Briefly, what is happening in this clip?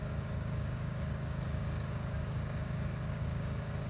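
An engine running steadily at an even speed, a low throb that does not change.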